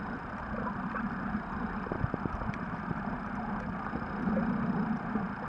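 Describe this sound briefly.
Underwater ambience picked up by a submerged camera: a steady muffled hum and hiss with a low rumble that swells and fades in slow pulses, and scattered faint clicks.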